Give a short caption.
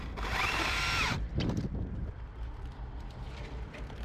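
Husqvarna T535i XP battery top-handle chainsaw cutting wood in two short bursts, each a whine that rises quickly to a steady pitch and falls away.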